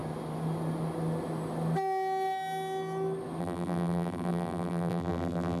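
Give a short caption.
A run of British train horns, one clip after another: a diesel multiple unit's engine running steadily.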